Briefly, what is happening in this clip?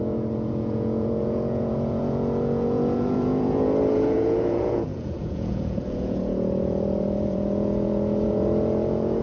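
2020 Shelby GT500's supercharged 5.2-litre V8 running hard on a race track at full throttle. Its pitch climbs slowly, drops abruptly several times at gear changes or lifts, and picks up again each time.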